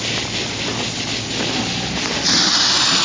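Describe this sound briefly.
Lawn sprinkler heads hissing as compressed air forces the remaining water out of the zone lines, a mixed spray of air and water mist.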